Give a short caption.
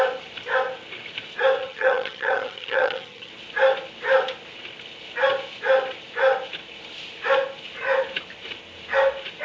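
A dog barking in a kennel, repeated short barks in quick runs of two to four.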